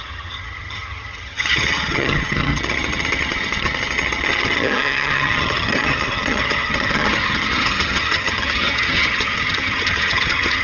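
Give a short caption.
Dirt bike engine revving up and down while riding a rough trail, with wind rumbling on the microphone and repeated knocks from the bumps.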